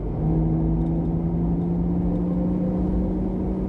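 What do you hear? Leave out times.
Porsche Boxster S engine with a modified exhaust being driven hard on track.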